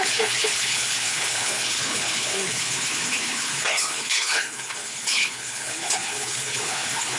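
Freshly added sliced eggplant sizzling steadily in hot oil in a wok. A metal spatula scrapes and stirs it with a few sharp strokes around the middle.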